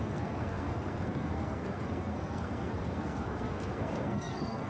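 Steady low rumble and water wash of the Great Lakes self-unloading freighter Whitefish Bay passing close by. A few short high chirps come about four seconds in.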